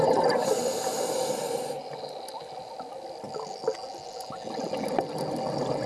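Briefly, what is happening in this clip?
Scuba diver's regulator breathing underwater.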